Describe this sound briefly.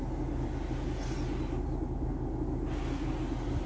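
Steady low hum of a 2014 Jeep Cherokee's engine idling, heard from inside the cabin.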